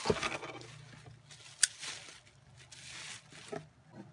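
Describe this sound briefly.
Plastic bubble wrap crinkling and rustling as it is pulled out of a cardboard box and peeled off oval trays, with scattered sharp taps from the handling.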